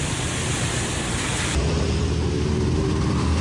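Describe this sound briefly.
Steady hiss of rain with the low rumble of road traffic, growing gradually louder.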